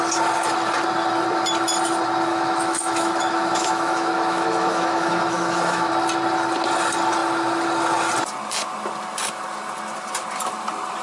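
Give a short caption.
A machine's electric motor running steadily with a hum at several fixed pitches.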